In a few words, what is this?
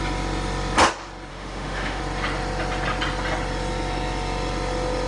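hammer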